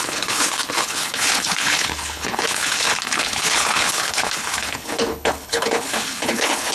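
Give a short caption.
Clear plastic vacuum-sealer bag crinkling in many small, irregular crackles as gloved hands slide a spice-rubbed pork neck into it, ready for vacuum sealing.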